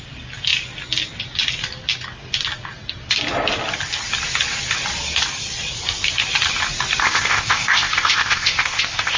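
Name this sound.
spray can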